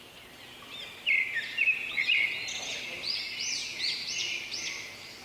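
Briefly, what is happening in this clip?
Small birds chirping in quick rising-and-falling calls.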